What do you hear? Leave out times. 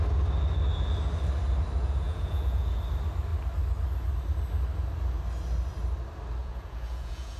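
Double-stack intermodal freight train with a rear-end CSX diesel locomotive rolling past and away, its low rumble fading steadily.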